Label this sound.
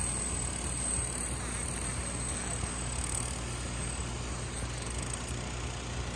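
tractor engine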